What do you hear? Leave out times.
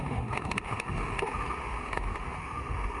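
Mountain bike riding fast down a rocky, dry trail, heard from a handlebar-mounted camera: a continuous rattling rush of tyres on dirt and stones, full of sharp knocks as the bike jolts over rocks.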